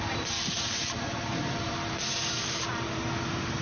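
Repeated bursts of loud hissing, like a spray, each lasting a little over half a second and coming about every second and three-quarters, over a steady hum.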